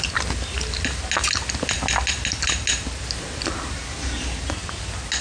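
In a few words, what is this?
spoon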